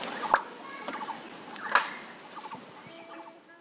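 Outdoor ambience with faint bird calls and a steady high insect drone, broken by a sharp click about half a second in and a smaller one near two seconds, fading out near the end.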